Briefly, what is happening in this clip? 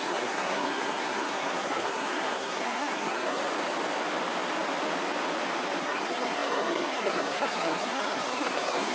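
Steady rushing noise on a Shinkansen platform as an N700 series Shinkansen pulls out on the far track.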